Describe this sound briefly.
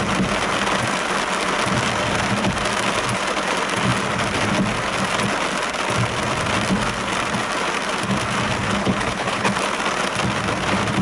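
Heavy rain pelting a car's windscreen and roof during a thunderstorm, heard from inside the car as a steady, dense patter.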